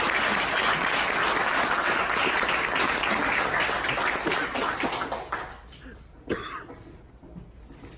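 Audience applauding in a room, dense clapping that dies away about five and a half seconds in, leaving a few scattered sounds.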